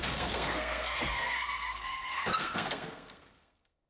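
A car skidding, its tyres squealing, with heavy thuds of impact about a second in and again past two seconds, then fading out before the end.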